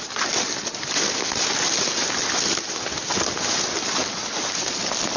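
Footsteps crunching on dry leaf litter along a forest trail, an uneven walking pace of a step roughly every half to three-quarters of a second.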